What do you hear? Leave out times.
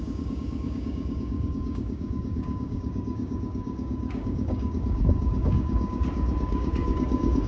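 Meitetsu electric train pulling away from the platform and passing close by. A steady whine rises in pitch as it speeds up, over a low rumble, and the wheels give sharp clacks over rail joints as the cars go past.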